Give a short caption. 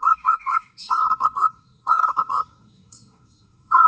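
Caged zebra dove (perkutut) cooing, giving its call as a lure (pikat) bird for drawing wild zebra doves.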